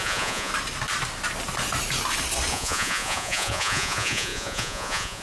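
Young puppies scuffling on a smooth hard floor: many short, irregular scratchy clicks and rustles of small claws and bodies sliding and tapping on the surface.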